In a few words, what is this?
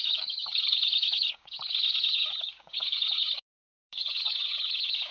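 black stork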